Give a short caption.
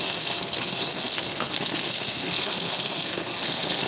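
Red onions sizzling steadily in hot oil with fried garlic in a metal wok, just added to the oil.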